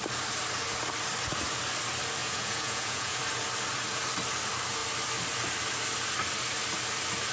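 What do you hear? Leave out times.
Chicken feet in sweet soy sauce sizzling in a frying pan over a gas burner, under a steady hiss and hum, with a few light knocks as the wooden spatula stirs them.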